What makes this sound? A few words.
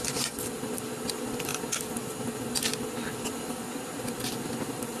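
fork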